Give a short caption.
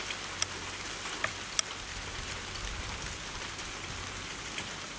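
Steady rain falling, with a handful of sharp drop ticks close to the microphone and a low wind rumble on the microphone underneath.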